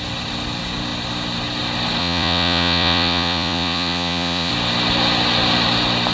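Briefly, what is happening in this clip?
Steady electrical hum and hiss of an old police dispatch radio recording between transmissions. Several constant low tones sit under a band of hiss, and the level slowly swells and eases.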